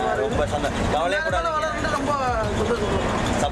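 Steady engine and road rumble of a moving Ashok Leyland bus, heard from inside the driver's cabin, with voices talking over it.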